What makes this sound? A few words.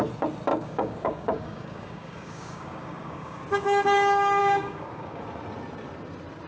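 car horn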